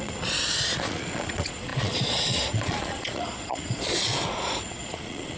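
Close-miked eating: wet chewing and mouth clicks from rice and pork curry eaten by hand, with three short hissing sounds about half a second, two seconds and four seconds in.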